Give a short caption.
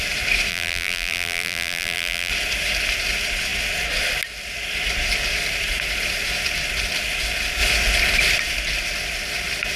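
A dog sled gliding over packed snow behind a running dog team, a steady hiss, broken by a few sharp clicks.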